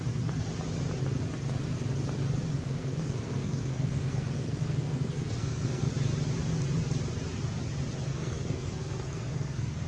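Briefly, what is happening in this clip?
Steady low rumble with a hiss over it, like engine or fan noise.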